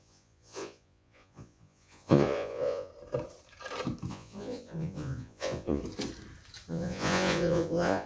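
A woman's voice talking indistinctly, starting about two and a half seconds in, after a few faint clicks of handling.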